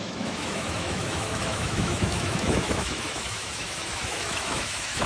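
Heavy storm rain pouring down steadily, with a couple of brief louder swells.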